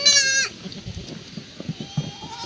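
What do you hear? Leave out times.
Black goat kids bleating.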